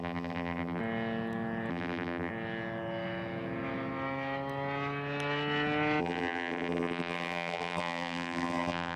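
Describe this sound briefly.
O.S. GT55 55cc single-cylinder two-stroke gasoline engine spinning the propeller of a giant-scale RC biplane in flight.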